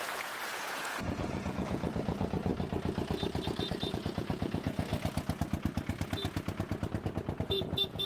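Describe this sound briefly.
Water splashing and churning from a dense crowd of fish thrashing at the surface.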